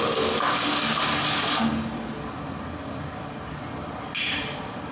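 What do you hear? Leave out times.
Light clatter and rustling of a cake plate being handled and set on a plastic chair.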